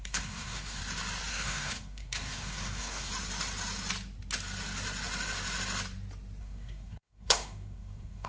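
Small LEGO-type electric motor whirring as it spins a Technic gear train and differential, switched on and off from the remote in three spells of about two seconds. Near the end, one sharp plastic click as the parts are handled.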